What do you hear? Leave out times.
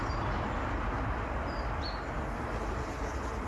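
Riverbank outdoor ambience.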